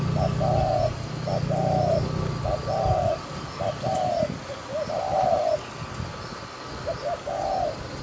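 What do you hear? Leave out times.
Spotted doves calling.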